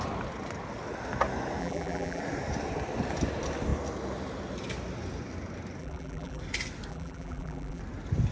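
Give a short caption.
Road traffic and street noise heard from a moving bicycle: a steady rush.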